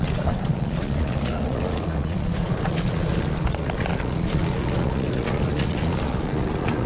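Low steady hum of an idling boat motor, with a steady high hiss over it and a few faint clicks.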